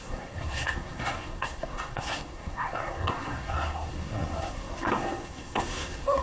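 Chopped chilies, garlic and shallots tipped into a frying pan of oil, then a wooden spatula knocking and scraping against the pan as they are stirred, with a few sharper knocks near the end.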